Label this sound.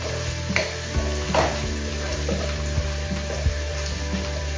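frying onions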